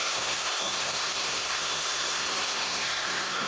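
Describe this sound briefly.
Hilti TE56 SDS-Max hammer drill running unloaded with a chisel fitted, loud and steady, during a test run for a suspected armature fault.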